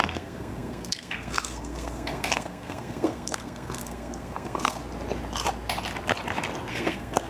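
Close-miked eating of a McDonald's Chicken McNugget: biting into the fried coating and chewing, heard as an irregular run of short, sharp crunches.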